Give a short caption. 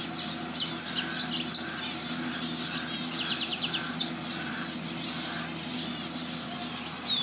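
A flock of zebra finches chirping and calling together, a dense run of short, high, nasal calls that keeps up without pause, over a steady low hum.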